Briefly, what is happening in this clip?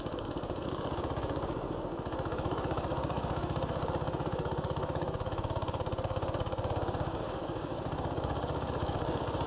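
Mini bike engine running hard at a fast, even beat while riding through a deep muddy puddle, with water sloshing and splashing around the wheels.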